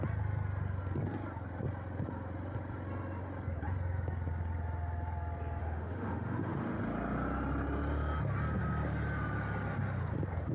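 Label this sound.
motorcycle engine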